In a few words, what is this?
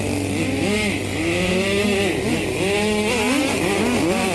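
RC car engine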